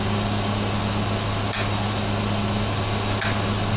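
Steady low hum of room equipment with two short, sharp clicks about a second and a half apart.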